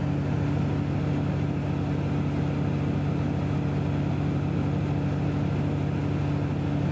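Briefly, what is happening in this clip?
Ultralight aeroplane's engine and propeller running with a steady drone, heard from inside the cockpit.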